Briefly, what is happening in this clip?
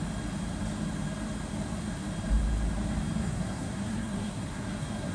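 Steady low hum of kitchen machinery.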